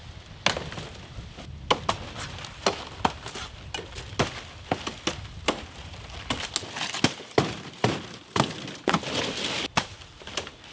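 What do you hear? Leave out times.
Machete blows chopping through palm frond stalks.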